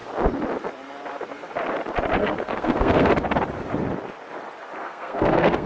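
Wind buffeting the microphone of a moving motor scooter, coming in gusts that swell about one and a half seconds in and again near the end.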